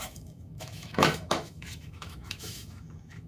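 Cardstock layers being handled and pressed together on a cutting mat: soft paper rubbing, with two short rasping strokes about a second in, then a few light scrapes.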